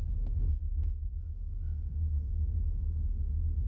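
Steady low rumble of a car driving slowly, heard from inside the cabin, with two short knocks about half a second and a second in.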